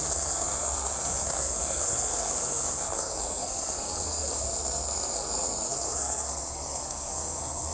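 Handheld gas torch flame hissing steadily as it heats a copper wire joint. Its tone shifts slightly about three and a half seconds in.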